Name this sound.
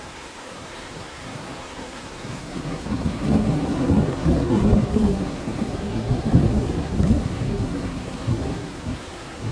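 thunderstorm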